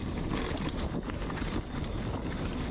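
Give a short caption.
Mountain bike riding fast down a trail: tyres rumbling over the rough ground and wind buffeting the microphone, a steady loud rushing noise throughout.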